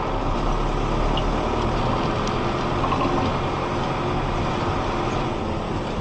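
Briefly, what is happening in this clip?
Valtra N91 tractor's four-cylinder diesel engine running steadily while driving, heard from inside the cab.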